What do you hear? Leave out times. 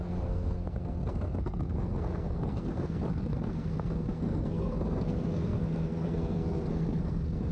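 Outboard motor of an aluminium fishing boat running at speed, a steady engine drone with wind rushing over the microphone.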